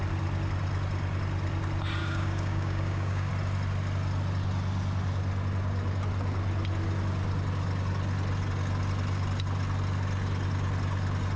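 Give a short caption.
Heavy truck's diesel engine idling steadily.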